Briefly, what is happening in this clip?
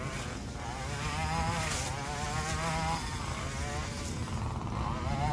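Two-stroke petrol brush cutter running at a distance, its engine pitch repeatedly rising and falling as it is revved into the overgrown vegetation.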